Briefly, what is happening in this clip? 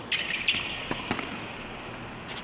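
Tennis being played on a hard court.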